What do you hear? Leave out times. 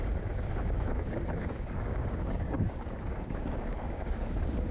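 Wind buffeting the microphone over the steady rattle and crunch of mountain-bike tyres and frame on a rough trail during a fast descent.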